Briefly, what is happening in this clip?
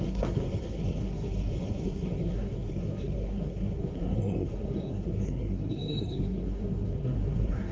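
Steady low mechanical drone.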